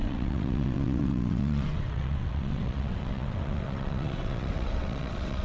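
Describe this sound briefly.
Street traffic with a steady low rumble.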